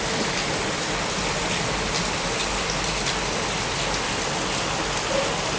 recorded june 22nd, 2008, around 10 p. m.
project: "hasenbrot - a private sound diary"
Waldbröl, Germany